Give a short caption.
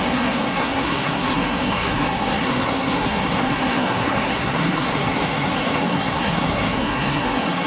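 Concrete mixer truck's diesel engine running steadily while the mixing drum turns, a constant hum of several even tones that holds throughout.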